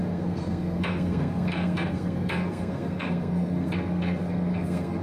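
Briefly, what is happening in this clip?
Whiteboard being wiped clean with a duster: scattered short knocks and rubs of the duster against the board, over a steady low hum.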